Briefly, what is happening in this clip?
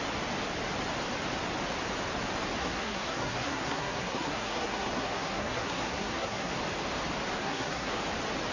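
Steady, unchanging rushing of fast whitewater, an even roar with no breaks.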